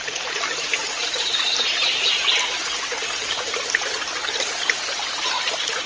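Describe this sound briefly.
Steady trickling of running water, with a few short high chirps now and then.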